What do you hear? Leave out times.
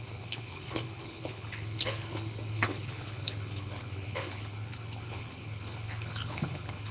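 Night insects chirping.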